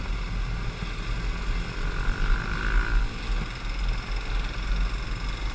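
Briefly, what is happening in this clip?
Kawasaki KLX 250 trail bike's single-cylinder four-stroke engine running continuously while riding a dirt track, mixed with rumble from the ride.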